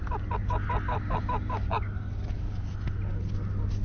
Ducks and a Plane - Golden Valley, Malvern, UK
I am sitting on a bench surrounded by geese and ducks so close they are treading on the mics sometimes. In front of me is a large lake and in the background a half a mile away sits the dark mass of the Malvern Hills. A plane wanders up, probably from Staverton Airfield not too far away. It practices a few manoeuvers and suddenly makes a sharp turn changing the engine note. The geese continue to beg for my lunch.
West Midlands, England, United Kingdom, 4 November 2020, 14:00